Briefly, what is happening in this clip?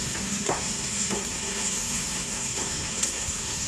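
Sliced onions sautéing with a steady sizzle in a metal pan, stirred with a wooden spoon that knocks and scrapes against the pan a few times.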